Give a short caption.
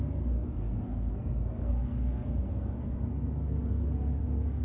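Irisbus Citelis 18 articulated bus heard from on board, its IVECO Cursor 8 six-cylinder diesel engine running with a deep, pulsing rumble. Faint tones from the engine and drivetrain slide gently in pitch above it.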